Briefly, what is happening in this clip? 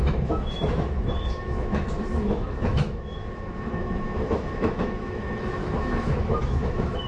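Passenger train running along the track, heard from inside the carriage: a steady rumble with repeated clicks from the rails.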